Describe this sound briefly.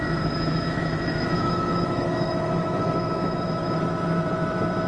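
Bell 206B-3 JetRanger III helicopter in flight, heard from inside the cabin: the turbine engine and gearbox whine as several steady high tones over a dense low rumble from the rotor and airframe.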